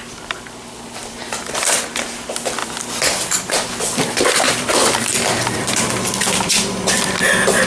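Footsteps and handling noise as someone walks across a wooden and then a tiled floor: irregular soft knocks, clicks and rustles, sparse at first and more frequent from about one and a half seconds in, over a faint steady low hum.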